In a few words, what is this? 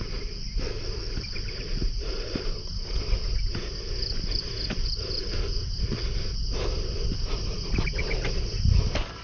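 insects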